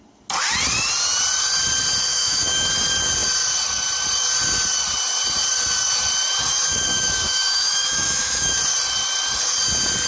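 Handheld power sander with a sanding drum spinning up with a rising whine, running steadily while sanding cured epoxy molding clay filler flush with the wood, with a rhythmic grinding underneath, then switched off near the end and winding down with a falling whine. The filler has cured hard enough to sand.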